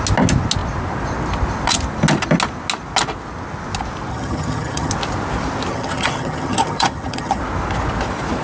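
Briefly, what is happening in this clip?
Scattered sharp metallic clicks and taps of a socket ratchet and tools working on a plastic engine cover.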